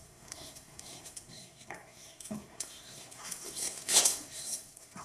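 A kitchen knife chopping on a plastic cutting board: irregular sharp knocks of the blade against the board, with a louder cluster of strokes about four seconds in.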